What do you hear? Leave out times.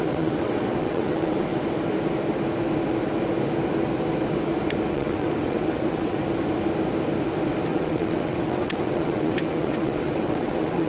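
Steady hum with a constant low tone and fan-like noise inside a standing BKM 84300M trolleybus, from its running electrical equipment and blowers, with a few faint sharp ticks scattered through it.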